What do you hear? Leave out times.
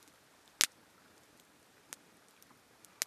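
Wood campfire crackling: sharp, scattered pops and snaps at irregular moments.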